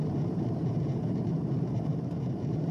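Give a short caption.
Steady cabin noise inside an Airbus A340-300 climbing after takeoff: the deep, even drone of its four CFM56-5C turbofans and the rush of air along the fuselage, heard through the cabin wall.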